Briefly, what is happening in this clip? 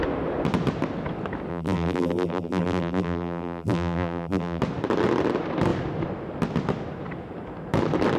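Aerial firework shells bursting in a display.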